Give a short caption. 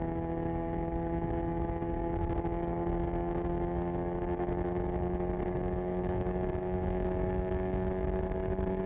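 Kawasaki Ninja 1000SX's inline-four engine pulling at highway speed, heard from the rider's seat: a steady, strong exhaust note whose pitch slowly climbs.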